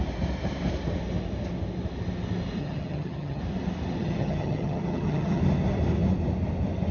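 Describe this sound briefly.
Freight train approaching and passing at speed.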